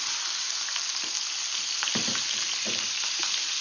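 Cubes of raw pork frying in hot lard in an electric skillet: a loud, steady sizzle, with a few knocks of a spatula stirring the meat about two and three seconds in. The meat is being browned to seal it.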